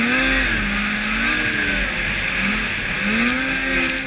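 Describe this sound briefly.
A Blade Striker 600 race snowmobile's engine at full race pace, its revs rising and falling again and again as the throttle is worked through the course, over a steady rush of wind and track noise.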